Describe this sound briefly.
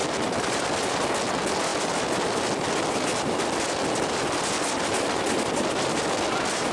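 LHB passenger coach running on the rails, heard from on board: a steady rumble of wheels on track with a dense, rapid rattle.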